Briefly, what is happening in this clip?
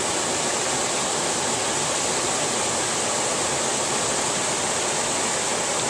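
Water spilling over a low stone dam into a rocky creek.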